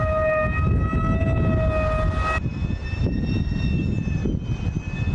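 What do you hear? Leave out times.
Whistling of a Vietnamese flute kite's aluminium D25 flutes (sáo) in strong sea wind.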